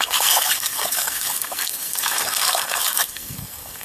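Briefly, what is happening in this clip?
Hands groping and sloshing through shallow muddy water.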